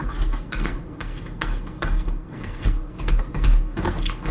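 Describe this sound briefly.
Close-up eating sounds: chewing, and wooden chopsticks clicking and scraping against plastic takeout trays of fried rice and dumplings.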